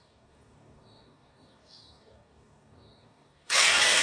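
Cordless power driver starting up abruptly near the end and running loudly, tightening a fitting on a scaffold tube. Before it, only faint background with a high chirp repeating about every two seconds.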